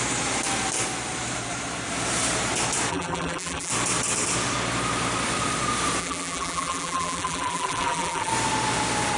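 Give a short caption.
Steady hiss and hum of steel being cut with an oxy-fuel cutting torch on an elevated rail structure, over a steady machine drone. A whine glides down in pitch, rises.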